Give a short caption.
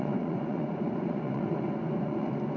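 Steady cabin noise of a Southwest Airlines Boeing 737 in cruise flight, heard inside the passenger cabin: an even rush of airflow and engine drone with a faint steady hum running through it.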